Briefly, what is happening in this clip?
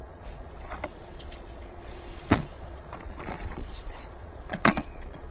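Steady high-pitched chirring of insects in the surrounding grass.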